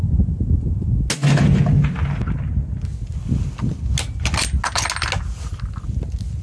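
A suppressed rifle shot about a second in, with a short echo trailing off, followed by a quick run of sharp cracks around three and a half to four and a half seconds in. Steady wind noise rumbles on the microphone throughout.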